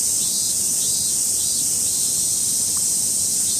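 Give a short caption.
Chorus of cicadas: a steady high-pitched shrill.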